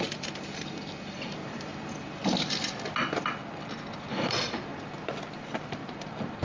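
Wooden chopsticks knocking and scraping on a ceramic plate as pieces of crispy roast pork belly are turned and set down. There are a few scattered clicks, the sharpest about four and a half seconds in.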